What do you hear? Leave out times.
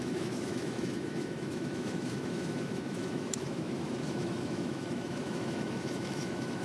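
Boeing 737-800's CFM56 turbofan engines running at takeoff thrust, heard from the cabin over the wing during the takeoff roll: a loud, steady rush with a steady high whine and the rumble of the wheels on the runway.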